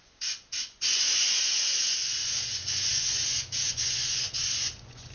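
Airbrush spraying paint in a steady hiss: two short bursts, then one long spray of about four seconds with a couple of brief breaks, stopping about four and a half seconds in.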